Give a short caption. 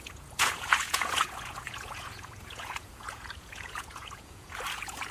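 Shallow muddy water splashing and sloshing in short irregular bursts as a person wades and plunges a bamboo fish basket down into it.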